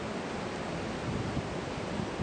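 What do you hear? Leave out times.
Ocean surf breaking steadily on a sandy beach, with wind buffeting the microphone in low rumbling gusts.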